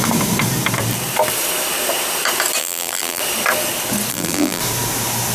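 Gelatin pieces and white ceramic plates being handled on a table: a scatter of about ten light clicks and taps, over a faint low hum.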